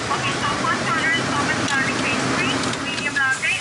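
Indistinct, unclear speech inside a car cabin, over the low steady hum of the car's idling engine.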